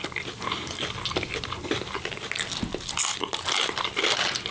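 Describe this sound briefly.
Close-miked eating: two people chewing fried chicken sandwiches and french fries, with irregular crunchy bites of crispy breading and wet chewing sounds.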